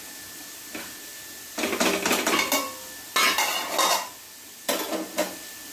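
Clatter and knocks of small hard objects being handled: one tap, then several short clusters of clinking knocks.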